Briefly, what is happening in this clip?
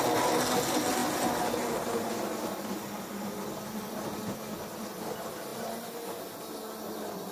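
Model railway locomotive running on the layout.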